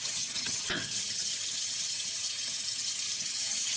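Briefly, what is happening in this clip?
Hot pasta water and spaghetti poured from a steel pot into a plastic colander in a sink.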